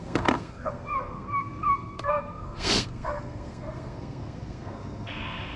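Deer-hunting hounds bawling on a running deer's trail: a string of short, bending cries about a half to two and a half seconds in. A brief burst of hiss comes about five and a half seconds in.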